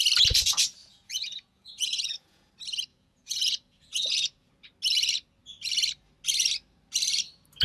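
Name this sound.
budgie chick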